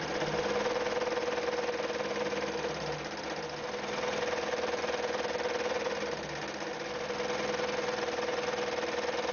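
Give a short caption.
Reads Z233 electric sewing machine running steadily, sewing a zigzag stitch through dark fabric.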